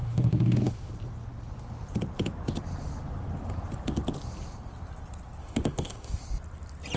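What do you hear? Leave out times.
Fillet knife cutting a halibut, scraping and clicking along the rib bones in scattered small clicks. A steady low hum.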